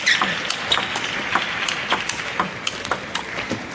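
Table tennis rally: the celluloid-type plastic ball clicking sharply off the rackets and bouncing on the table, roughly three clicks a second.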